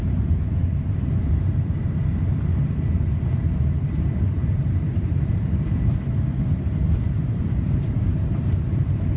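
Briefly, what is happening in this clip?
Jet airliner's engines at takeoff power, heard from inside the passenger cabin during the takeoff roll and liftoff: a steady loud rumble with a faint high whine.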